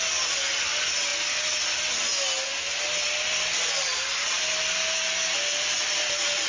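Handheld angle grinder with a sanding disc working a wooden carving: a steady hissing rasp of abrasive on wood over a thin motor whine whose pitch wavers, dipping briefly about three and a half seconds in.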